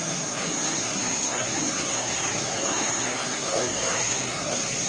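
Steady high-pitched drone of evening insects, with faint scattered short calls in the background.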